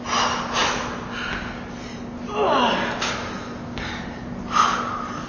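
Hard breathing from exercise effort: short sharp exhales and gasps about once a second or two, with a brief falling vocal grunt about two and a half seconds in, over a faint steady hum.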